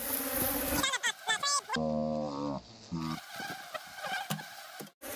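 Dense buzzing of a swarm of Africanized ('killer') honeybees flying close around the microphone, a stirred-up, defensive colony. About half a second in, the buzzing gives way to a man's wordless voice and a quieter stretch with small knocks. The buzzing comes back after an abrupt cut near the end.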